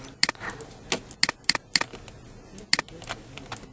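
Computer mouse clicking: about seven short, sharp clicks at uneven intervals while objects are Alt-dragged into copies.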